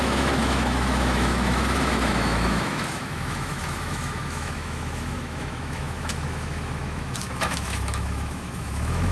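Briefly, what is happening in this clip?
JCB backhoe loader's diesel engine working, its revs rising and falling as the machine drives back and forth grading a dirt road with its front loader bucket.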